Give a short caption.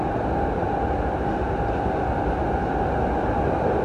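A Yokohama Municipal Subway 3000A car with Mitsubishi GTO-VVVF traction running between stations, heard inside the passenger cabin.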